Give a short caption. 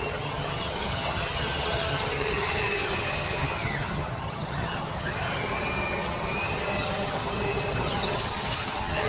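The brushless electric motor and 6x4 propeller of a small radio-controlled model plane whining in the air at a distance, the pitch wandering slightly as it flies about.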